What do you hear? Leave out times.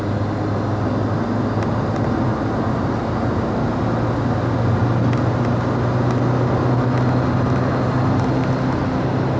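VW Gol G3 engine heard from inside the cabin as the car pulls away.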